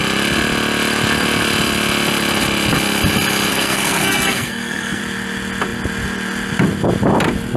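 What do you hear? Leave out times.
An engine running steadily, its pitch dipping briefly and recovering.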